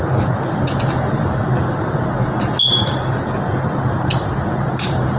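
A person chewing a mouthful of food, with small wet mouth clicks now and then, over a steady low hum. A short high ping about two and a half seconds in.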